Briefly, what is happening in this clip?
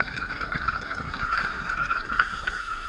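A scuba diver breathing through a regulator, heard underwater.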